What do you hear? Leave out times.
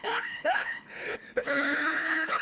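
A person laughing in quick repeated bursts.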